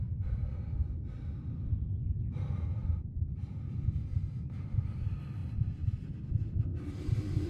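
A man breathing heavily, several deep breaths with a longer one near the end, over a steady deep rumble.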